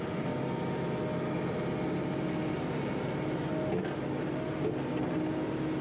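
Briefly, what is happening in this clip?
Volvo 140 excavator working: the diesel engine runs steadily under load with a whine from the hydraulics while the bucket digs out a pond dam.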